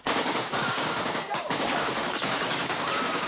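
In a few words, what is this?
assault rifle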